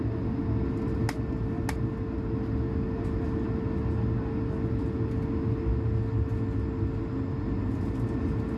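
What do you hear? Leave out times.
Cabin noise of an Airbus A220-300 taxiing, heard from a window seat over the wing. Its Pratt & Whitney PW1500G geared turbofans at taxi power make a steady low rumble.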